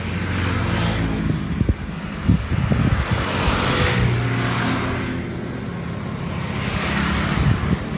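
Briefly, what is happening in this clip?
Road traffic.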